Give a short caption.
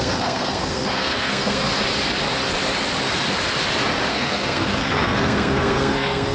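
1993 Kawasaki 650SX stand-up jet ski under way at speed. Its two-stroke twin engine runs steadily under a loud rush of water spray off the hull and wind on the microphone.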